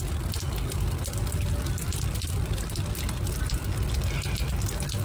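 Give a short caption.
Wood fire crackling: many sharp, irregular pops and snaps over a low, steady rumble.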